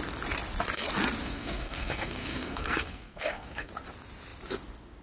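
Rustling, crackling noise with scattered sharp crackles that dies away about four and a half seconds in, followed by a single click.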